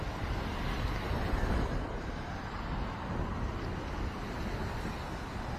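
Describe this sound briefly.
Outdoor street sound: a heavy, uneven rumble of wind buffeting the microphone over passing road traffic.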